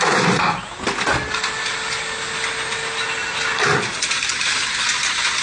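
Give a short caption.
Homemade chain-reaction contraption of wooden ramps and levers running.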